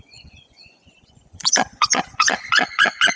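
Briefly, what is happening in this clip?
White-tailed eagle calling.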